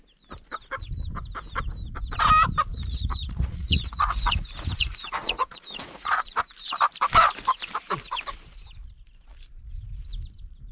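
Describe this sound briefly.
Chickens clucking and calling over and over, with a low rumble coming and going beneath them.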